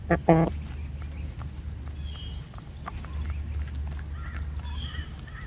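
Hens foraging in hay: one short, soft cluck about half a second in, with scattered small ticks from pecking and scratching in the straw and faint high chirps of wild birds.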